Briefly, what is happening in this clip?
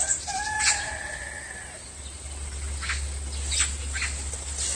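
Scattered soft clicks and rustles from handling fishing tackle at the waterside brush.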